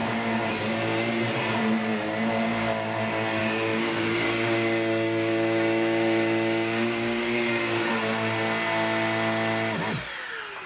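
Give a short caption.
Upright vacuum cleaner running steadily at full power.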